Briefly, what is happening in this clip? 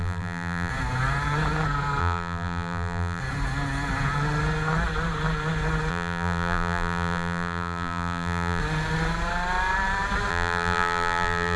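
Engine running under test.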